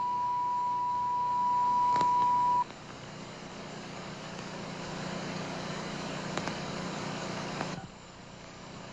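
Steady 1 kHz television test-pattern tone, the kind that accompanies colour bars. It cuts off suddenly about two and a half seconds in, leaving a faint hiss.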